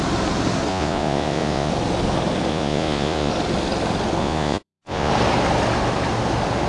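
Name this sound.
river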